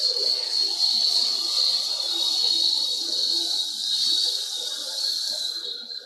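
Hot oil sizzling loudly as red chilli powder is stirred into frying onions and tomatoes in an aluminium karahi. The sizzle starts just after the powder goes in and dies away near the end.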